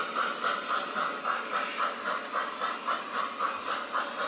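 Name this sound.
model train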